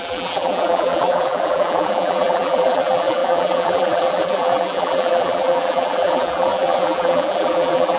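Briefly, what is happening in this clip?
Lathe cutting a spinning cast iron brake disc with a carbide insert.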